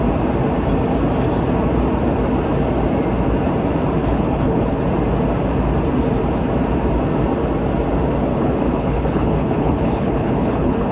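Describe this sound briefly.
Steady cabin noise of a Boeing 717 in flight: its twin rear-mounted Rolls-Royce BR715 turbofan engines and airflow, heard from inside the passenger cabin as an even, deep rumble.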